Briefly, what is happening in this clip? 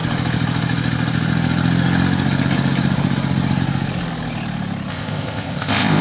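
Yanmar C30R crawler carrier's diesel engine running steadily as the tracked dumper drives across a field.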